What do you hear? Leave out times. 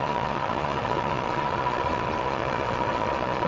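BR Class 14 diesel-hydraulic shunter's Paxman Ventura diesel engine running steadily as the locomotive hauls a coach along the track, with a steady high-pitched whine over the engine note.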